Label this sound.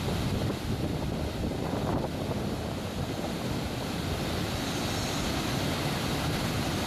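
waterfall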